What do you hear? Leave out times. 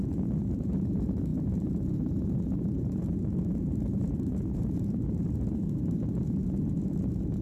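Steady low rumble inside the passenger cabin of a Southwest Airlines Boeing 737 as it rolls along the ground, its jet engines running.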